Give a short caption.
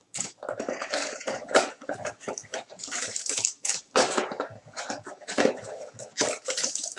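Card packaging being handled and opened: irregular bursts of crinkling and tearing from pack wrappers and cardboard boxes.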